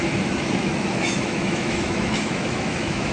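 Passenger train coaches rolling past along a platform: a steady rumble of wheels on the track, with a couple of sharp clicks about one and a half and two and a half seconds in.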